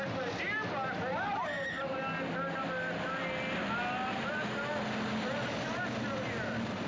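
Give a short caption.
A field of dirt-track stock cars racing around the oval, their engines running together in a steady, loud drone. Voices come through over the engines at times.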